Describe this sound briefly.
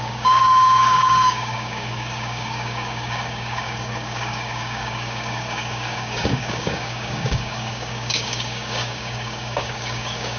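Kitchen sounds.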